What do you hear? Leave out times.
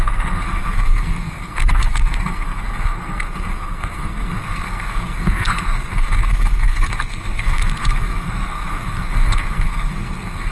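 Mountain bike riding fast down a dirt forest trail, picked up by an action camera in its housing: steady wind rush and tyre rumble, with several sharp knocks and rattles as the bike jolts over bumps and roots.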